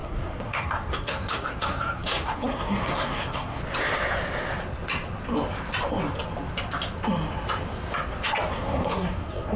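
Two people chewing big mouthfuls of bubble gum: irregular wet clicks and smacks, with a few short low hums from the throat or nose.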